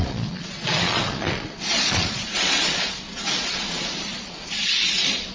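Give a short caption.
Thin plastic grocery bags rustling and crinkling in irregular bursts as groceries are unpacked onto a kitchen counter.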